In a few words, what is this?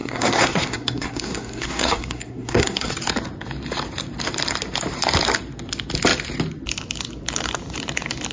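hair dryer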